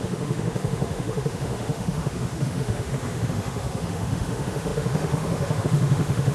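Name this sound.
motor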